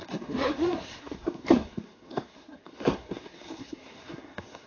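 Zipper of a hard-shell drone case being pulled open around its edge, with rubbing and rustling of the case and two sharp knocks, about one and a half and two and a half seconds in.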